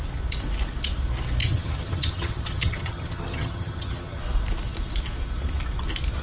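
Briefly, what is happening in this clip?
Two people chewing and biting food, with many irregular wet mouth clicks and smacks.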